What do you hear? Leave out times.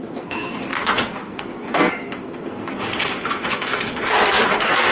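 Cabbage leaves being peeled off the head with scattered crisp snaps.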